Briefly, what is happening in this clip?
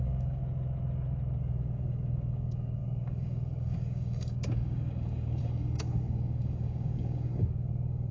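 Mercedes 190E's 2.6-litre M103 straight-six, heard from inside the cabin.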